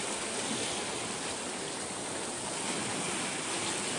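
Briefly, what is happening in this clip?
Small Baltic Sea waves lapping and splashing against the boulders of a stone breakwater.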